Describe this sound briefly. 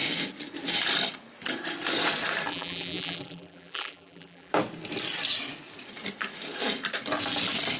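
Plastic toy airport pieces and toy planes being handled, with irregular clattering, rattling and scraping in short bursts.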